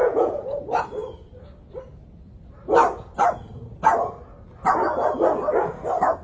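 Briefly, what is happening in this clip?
Dog barking in short, sharp barks.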